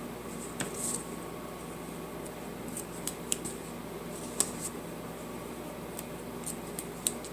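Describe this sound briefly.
Double-sided adhesive tape and cardstock being handled as strips of tape are applied to a paper panel: scattered faint clicks and ticks with light rustling.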